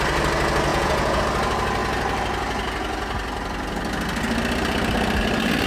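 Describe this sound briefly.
Briggs & Stratton V-twin golf cart engine running through a custom exhaust built around a Honda Civic muffler.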